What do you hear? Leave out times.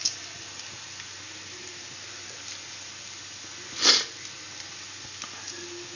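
A spoon clatters and knocks against a cooking pan while upma is stirred, over a faint sizzle.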